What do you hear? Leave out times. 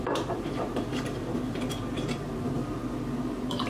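A few knocks of a glass bottle being handled.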